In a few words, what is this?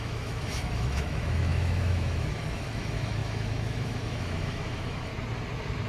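traffic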